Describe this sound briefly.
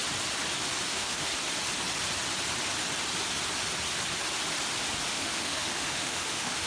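Heavy hail and rain pelting a street and parked cars in a dense, steady hiss.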